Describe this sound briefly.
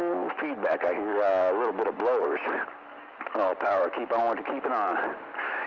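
Voices talking over a radio, heard through a receiver's speaker with a narrow, muffled sound and nothing in the high treble.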